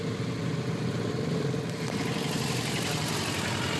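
Motorcycle engines running steadily at low speed over a rough dirt road, with a single sharp click about two seconds in.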